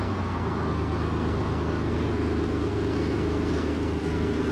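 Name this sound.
sports car engine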